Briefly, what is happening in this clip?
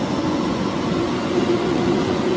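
Subway train moving past a station platform behind the screen doors, its motor whine climbing steadily in pitch as it gathers speed.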